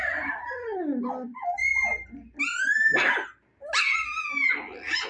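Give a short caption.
Very young husky puppies, about 25 days old, yipping and whining in a long string of short high calls, several rising and falling, with a few little barks.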